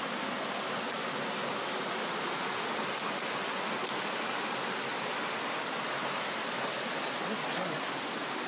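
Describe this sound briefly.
Forest stream running over rocks and small cascades: a steady rushing of water.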